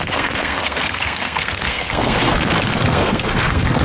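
Mountain bike riding down a loose rocky trail: tyres crunching over stones and the bike rattling over the bumps, with wind rushing on the camera microphone. It gets louder and busier about halfway in.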